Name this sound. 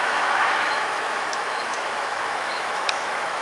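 ambient noise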